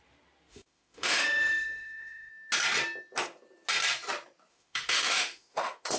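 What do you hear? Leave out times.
A wire brush scrubs grime off an aluminium moped engine cover.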